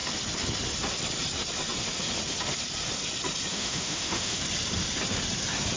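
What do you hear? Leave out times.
Ex-Victorian Railways J class steam locomotive J515 running with a train, heard from a vehicle driving alongside as a steady, loud hiss.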